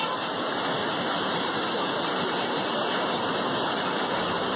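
Fast-flowing floodwater rushing steadily.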